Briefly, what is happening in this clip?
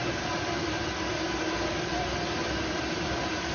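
Dough sticks deep-frying in a large wok of hot oil on a burner: a steady sizzle with the burner's steady rush underneath.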